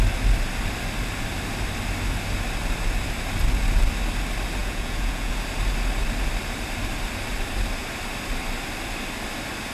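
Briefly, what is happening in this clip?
Car driving slowly, heard from inside the cabin: a steady low rumble of engine and tyres with some road noise.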